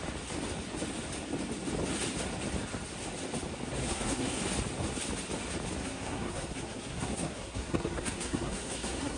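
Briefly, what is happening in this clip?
Passenger train running at speed, heard from an open coach doorway: a steady rush of wind with the wheels rumbling and clattering over the rails.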